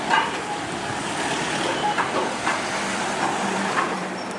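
Street and traffic noise heard while riding a bicycle: a steady rushing noise with a few short rattles, and a low engine hum from motor traffic about three seconds in.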